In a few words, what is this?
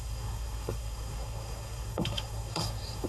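mortar and pestle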